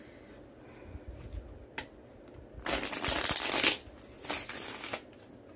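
A deck of tarot cards being shuffled: a single click about one and a half seconds in, then a rustling shuffle of about a second a little past the middle and a shorter one near the end.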